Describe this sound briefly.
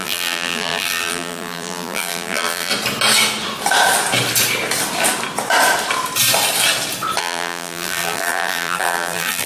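Stainless steel bowl clinking and scraping against the rim of a steel mixer-grinder jar as soaked rice and chana dal are scraped out by hand and drop into the jar, with many irregular small knocks.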